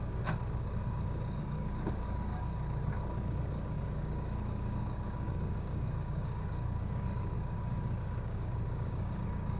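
Boat engine idling steadily with a low hum, and a couple of light knocks about half a second and one and a half seconds in.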